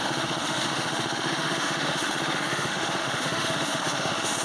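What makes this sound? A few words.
riding mower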